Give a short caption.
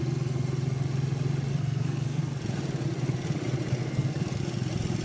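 Small engine, motorcycle type, running steadily while under way, with a low hum that holds at a fairly even pitch throughout.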